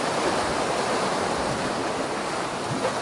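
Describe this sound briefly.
Sea surf breaking and washing over shoreline rocks.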